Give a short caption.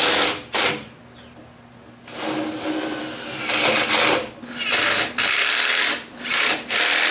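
Cordless drill driving screws to fasten caster wheels onto wooden boards: about twenty short whirring bursts, the motor speeding up and stopping again each time.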